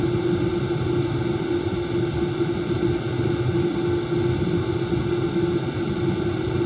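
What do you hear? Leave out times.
Wind tunnel fan running steadily at speed: an even rush of air with a strong, steady hum.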